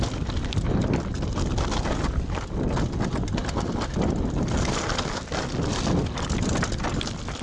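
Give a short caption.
Downhill mountain bike riding fast over a loose rocky trail: a continuous clatter of tyres on stones and the bike rattling over the bumps.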